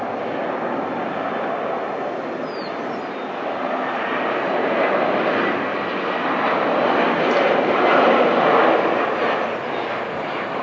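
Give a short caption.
Embraer E175 regional jet's turbofan engines coming in to land.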